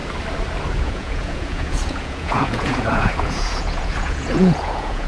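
Shallow stream water running steadily. Near the middle come a sharp click and a few brief rustles as a baitcasting rod and reel are handled for a cast.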